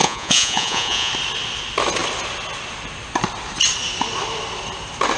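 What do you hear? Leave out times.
Tennis rally on a hard court: a ball struck by rackets and bouncing.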